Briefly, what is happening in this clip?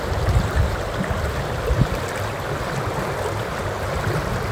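Hill stream running with a steady rush of water.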